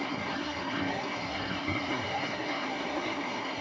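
Manual metal lathe running, the chuck spinning steadily while the tool takes a light skim cut off the end of the workpiece: an even motor and gear hum with a small tick about a second in.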